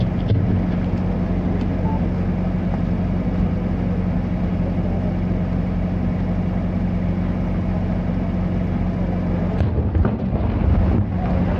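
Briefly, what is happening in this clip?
Aerial fireworks shells bursting.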